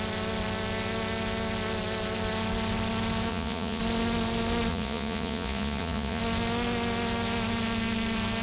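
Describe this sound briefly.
Quadcopter drone's motors and propellers buzzing loudly and steadily, picked up close by the drone's own camera, as it descends.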